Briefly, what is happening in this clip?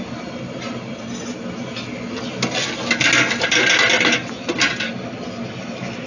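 A metal spatula and ladle scraping and clinking against a large iron wok as pointed gourds in mustard gravy are stirred, in irregular strokes with a few louder scrapes.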